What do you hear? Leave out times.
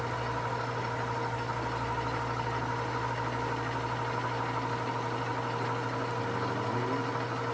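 Metal lathe running steadily with its clutch engaged while cutting a pinion gear: an even hum from the motor and gearing with a thin steady whine over it.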